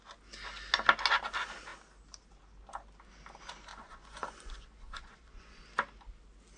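Light clicks, taps and scrapes from working a soldering iron and solder wire on motor wires at an MT60 connector, with a short scraping hiss about a second in.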